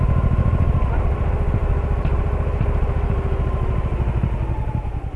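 Honda Shadow VT1100C's V-twin engine running with a steady low pulse while riding, heard from on board. There are two short sharp ticks about half a second apart a little over one and a half seconds in, and the sound begins to fade near the end.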